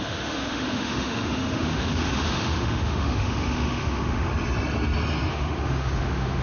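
Distant jet airliner, a COMAC C919 with twin turbofan engines, rumbling steadily as it flies past, slowly growing louder, over a wash of low wind and city noise.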